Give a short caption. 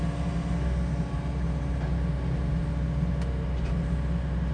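SANY SY80U mini excavator's diesel engine running steadily, its hydraulics working as the boom and thumb swing toward a pile of maple rounds.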